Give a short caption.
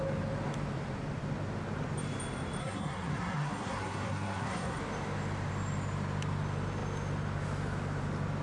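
Steady rumble of a moving vehicle heard from inside.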